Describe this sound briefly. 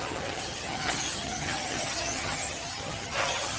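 Slot cars racing on a multi-lane track, their small electric motors whining together.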